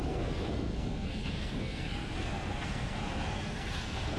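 Heavy wind buffeting on a camera microphone carried while sliding down a snowy slope, with the steady rush of the ride over snow beneath it.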